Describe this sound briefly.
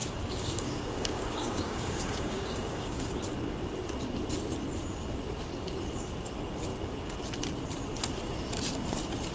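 Small songbirds calling with short, high chip notes scattered irregularly, over a steady low background hum.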